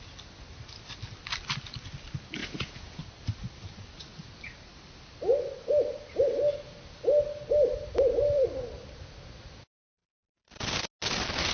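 An owl hooting: a series of about seven hoots on one pitch, in a group of three and then a group of four. Near the end, after a brief gap, close crackling and rustling in dry leaves.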